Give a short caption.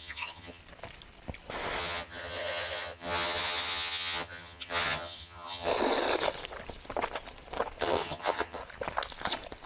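Close-miked eating of spicy Korean instant noodles: repeated slurps of long noodle strands.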